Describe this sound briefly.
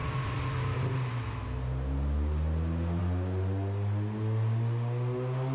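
Mazda RX-7 FD's turbocharged twin-rotor rotary engine under load on a chassis dyno. Its revs fall away.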